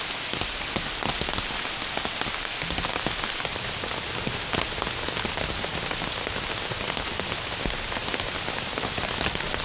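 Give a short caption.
Steady, not heavy, rain falling on wet leaves.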